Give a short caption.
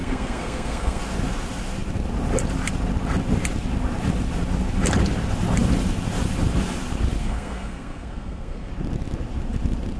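Nissan Titan pickup creeping through shallow flowing water and rocks, heard from inside the cab: a steady low engine hum under the wash of tires moving through water and gravel.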